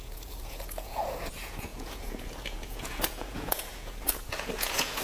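Close-up chewing of a bite of crumb-coated pastry with the mouth closed: an irregular run of small crunches and mouth clicks, over a steady low hum.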